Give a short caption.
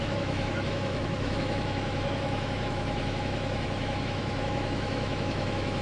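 John Deere 5305 tractor's three-cylinder diesel engine running steadily under load as it pulls a land leveller, heard from the driver's seat.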